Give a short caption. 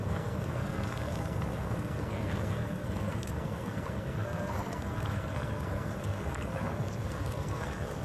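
Steady low rumble and hum of the cruise ship Crystal Symphony's machinery under way, with a few faint clicks.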